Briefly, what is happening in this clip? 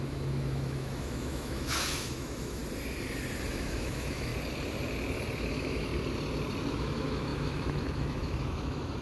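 City bus diesel engines running close by.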